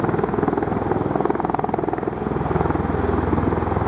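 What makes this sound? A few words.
helicopter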